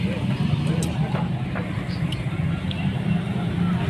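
Steady low rumble of nearby road traffic, with faint voices and a few light clicks.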